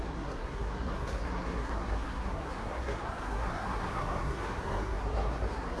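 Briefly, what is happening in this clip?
Busy city street traffic: a steady mix of engine and tyre noise over a deep rumble.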